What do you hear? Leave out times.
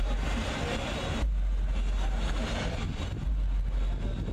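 Enduro motorcycle engines running on a hill climb, heard as a dense mechanical drone, with wind buffeting the microphone in gusts.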